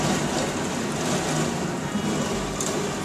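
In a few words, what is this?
rainstorm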